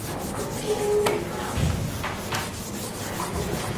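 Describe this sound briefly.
Whiteboard eraser rubbing across the board in repeated strokes, wiping off written work.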